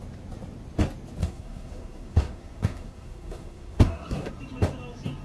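A series of about seven short, soft knocks, several of them in pairs, with a faint high squeaky tone about four seconds in.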